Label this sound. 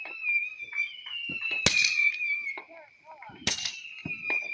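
fireworks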